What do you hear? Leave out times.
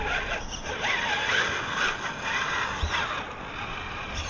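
Electric drive of a Redcat Gen9 1/10-scale RC trail truck whining as it crawls, its pitch wavering up and down with the throttle.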